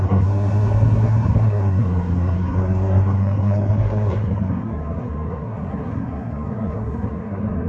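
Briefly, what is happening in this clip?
Bus engine running steadily, heard from inside the passenger saloon.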